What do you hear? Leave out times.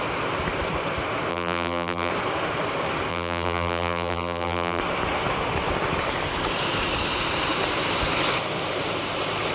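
Water pouring steadily down a sloped concrete spillway and churning at its foot, a continuous rushing splash.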